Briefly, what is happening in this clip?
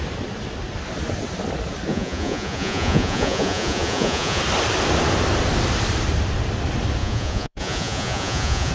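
Storm surf and gale wind, with wind buffeting the microphone in a heavy low rumble under a continuous hiss of breaking waves and blown spray.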